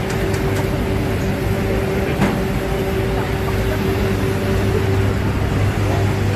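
Street-food market ambience: a steady mechanical hum with a constant tone running under background noise of people and stalls, with one sharp click about two and a half seconds in.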